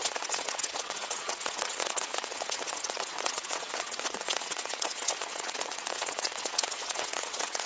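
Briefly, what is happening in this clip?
Steady rain: a dense, even patter of many small drops, bright and hissy, with no thunder or low rumble.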